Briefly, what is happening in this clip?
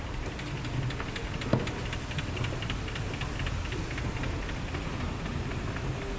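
Escalator running: a steady low rumble and hiss.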